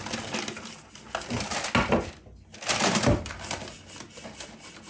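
Baking paper rustling and crinkling as a springform cake pan is turned and handled on it, with a couple of sharper knocks about two and three seconds in.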